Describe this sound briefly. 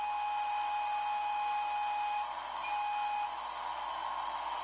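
Model-railway sound from an ESU V3.5 sound decoder played through a small 8-ohm speaker with a 50-ohm resistor in series: a steady rushing locomotive running sound.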